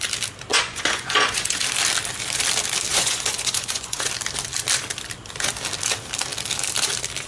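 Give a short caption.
Clear plastic bag crinkling and rustling as it is cut open and pulled off plastic model-kit sprues, with many irregular sharp crackles.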